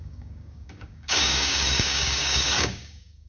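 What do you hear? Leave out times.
Metal tools clicking and clanking on a car's rear brake caliper bracket as its bolts are fitted with a ratchet and locking pliers.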